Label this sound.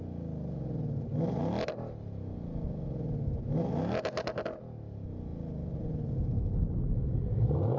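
car exhaust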